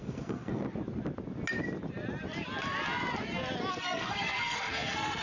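A bat hitting a pitched ball once, about one and a half seconds in, with a short metallic ping; then spectators and players shouting and cheering, growing louder.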